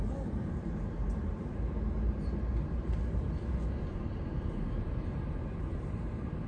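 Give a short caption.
Steady low rumble of a car's engine and road noise heard from inside the cabin as the car creeps forward in slow traffic.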